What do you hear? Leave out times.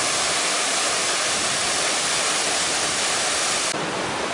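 A tall waterfall plunging onto rocks and into its pool: a loud, steady rush of falling water. Its loudness and tone shift abruptly a few times.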